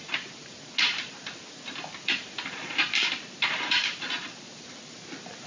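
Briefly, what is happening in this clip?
Wooden toy pieces clacking as a baby handles a wooden activity cube with a bead maze.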